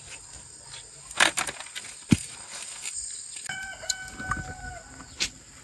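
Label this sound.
rooster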